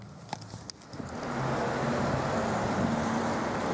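City street traffic: a steady rush of road vehicles, buses and cars, that swells up about a second in and holds, with a faint low engine hum in it.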